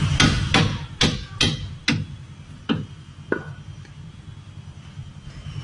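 Hammer striking the steel U-bolts of a van's leaf-spring suspension to tap them into line. Seven sharp, ringing metal blows come over about three seconds, slowing and getting fainter.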